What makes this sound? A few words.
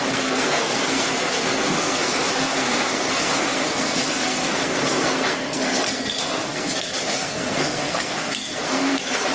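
factory machinery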